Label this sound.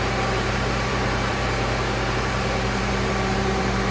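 machine hum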